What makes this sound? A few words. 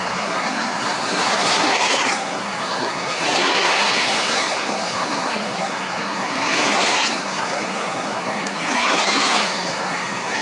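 waves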